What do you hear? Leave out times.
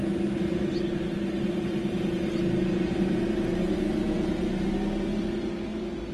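Two sharp knocks.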